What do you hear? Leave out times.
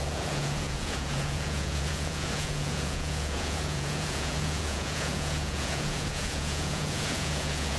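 A sportfishing boat's engines running hard at speed, a steady low drone, over the rush of the wake churning behind the stern and wind buffeting the microphone.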